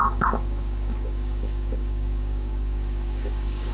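A man's laughter, a run of short bursts that dies away about half a second in, then quiet room tone with a steady low hum.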